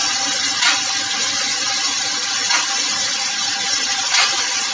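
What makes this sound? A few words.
spatula on pan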